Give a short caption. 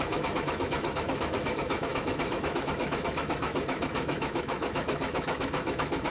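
Steam ploughing engine working.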